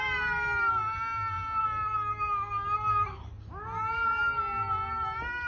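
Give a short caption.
Cat yowling at another cat in a standoff.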